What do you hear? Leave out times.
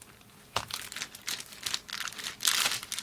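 Plastic courier mailer bag crinkling and rustling as it is handled and pulled open by hand. Irregular crackling runs throughout.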